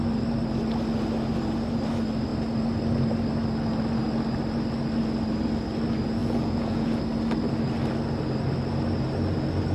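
Boat motor running steadily, a constant drone with an even low hum.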